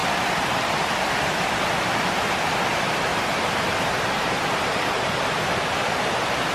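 Steady rush of a fast-flowing mountain creek tumbling over rocks.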